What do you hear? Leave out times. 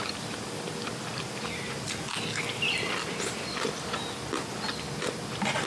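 Close-miked eating: chewing and biting with short crisp crunches and wet clicks from a mouthful of rice-vermicelli salad with raw shrimp and crunchy bitter gourd.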